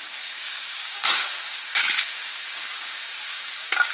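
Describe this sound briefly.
Several sharp knocks at uneven intervals over a steady hiss.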